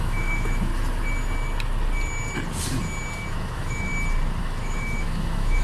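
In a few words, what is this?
reversing alarm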